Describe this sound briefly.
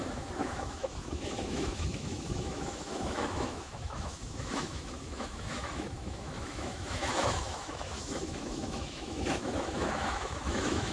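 Snowboard sliding and carving over packed, groomed snow, a steady scraping hiss that swells and fades with each turn, mixed with wind buffeting the microphone.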